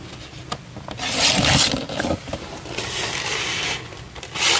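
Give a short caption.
Handling a vinyl LP and its cardboard gatefold jacket: sliding and rustling of paper and card, with a few light knocks and clicks.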